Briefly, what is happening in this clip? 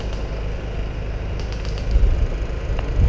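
Short bursts of rapid clicking from airsoft guns firing, over the low rumble and thumps of the wearer moving with the camera.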